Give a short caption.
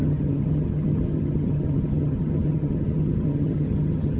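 Steady cabin rumble inside an Airbus A321neo airliner, from its engines and the rush of air or rolling, with a faint steady high tone above it.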